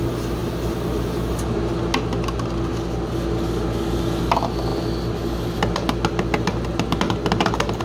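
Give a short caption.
Steady hum of a rolled-ice-cream cold plate machine's refrigeration unit.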